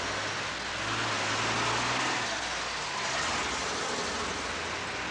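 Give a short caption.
Street traffic: engines of buses and cars running and passing, swelling and fading several times over a steady noise bed, with a few sudden short breaks.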